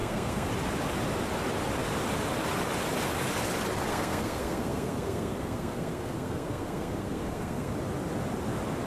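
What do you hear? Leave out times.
Ocean waves washing in.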